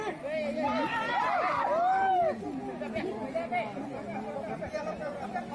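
Crowd chatter: many voices talking and calling out at once, with a louder stretch of overlapping calls in the first half.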